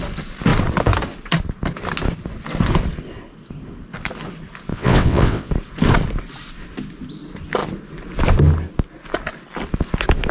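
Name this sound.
footsteps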